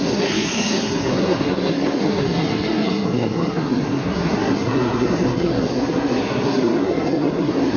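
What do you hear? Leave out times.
Freight cars rolling past: a loud, steady noise of steel wheels on rail.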